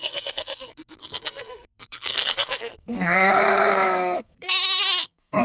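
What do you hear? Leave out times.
Goats bleating: several calls.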